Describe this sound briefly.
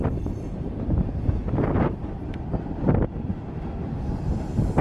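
Norfolk Southern freight train's cars rolling past at a grade crossing: a steady rumble of steel wheels on rail.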